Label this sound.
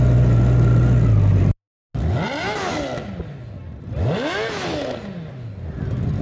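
motorcycle engine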